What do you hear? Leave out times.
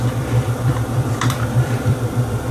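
Scattered small clicks and taps of a clear plastic cassette shell being handled as its two halves are fitted back together.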